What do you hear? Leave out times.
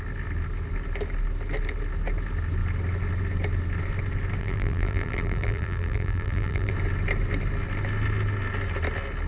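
ATV engine running at trail speed, a steady low drone that rises and falls with the throttle, with scattered knocks and rattles from the machine jolting over roots and rocks.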